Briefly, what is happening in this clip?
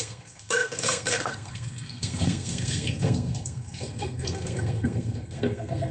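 Dishes being washed in a stainless steel kitchen sink: plastic cups and bowls clattering and knocking against each other and the sink, with the tap running.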